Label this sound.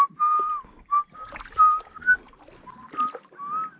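whistling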